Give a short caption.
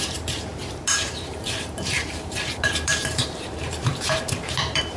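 Kitchen utensils clicking, tapping and scraping against dishes and cookware in a quick irregular run.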